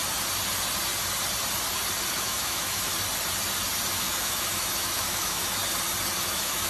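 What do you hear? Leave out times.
Pan of chicken and vegetables cooking on an electric stove: a steady, even hiss with a low hum under it.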